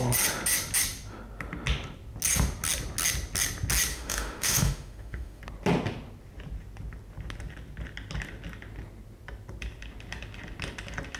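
Ratchet handle with a T30 Torx bit clicking in two runs, about three clicks a second, as the Torx bolts on an air suspension compressor are undone. The second half holds only faint handling noise.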